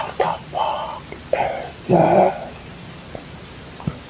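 A faint whispering voice in a few short breathy bursts over the first couple of seconds, after a sharp click right at the start.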